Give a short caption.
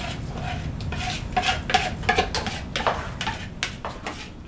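Kitchen utensil clatter.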